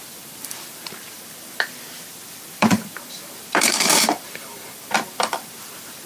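Small makeup containers being handled and picked through: scattered clicks and taps, a knock about two and a half seconds in, then a short rattling clatter, the loudest part, a second later, and a few more clicks near the end.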